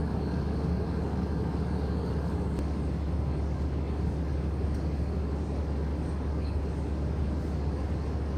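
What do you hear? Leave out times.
Steady cabin noise of an Airbus A321-200 in flight, heard inside the cabin: a constant low rumble of the jet engines and rushing airflow, without change.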